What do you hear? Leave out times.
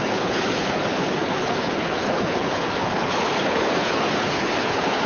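Poultry slaughter-line machinery running with a steady, even noise, without breaks or a clear beat.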